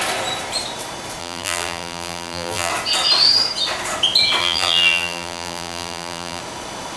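A caged mule finch (a canary hybrid) chirping in a short run of high, warbled notes about two and a half to five seconds in. Before that come a few light clicks and rustles as the bird hops about the cage.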